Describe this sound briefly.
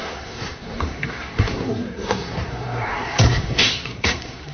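Scattered knocks and thumps in a room.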